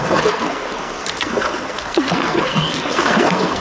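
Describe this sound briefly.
Kayak paddling on a river: paddle strokes splashing the water irregularly over a steady wash of moving water.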